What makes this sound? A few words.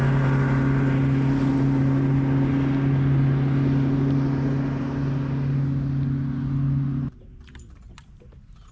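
boat motor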